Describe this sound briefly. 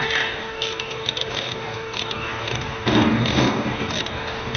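Ratchet wrench clicking in short, irregular runs as a fitting on a forklift is tightened, over a steady hum.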